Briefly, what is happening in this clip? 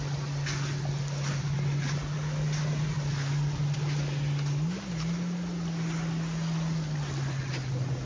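Motorboat engine running steadily, its pitch dipping and briefly rising a few times as the throttle changes, over a hiss of surf and wind.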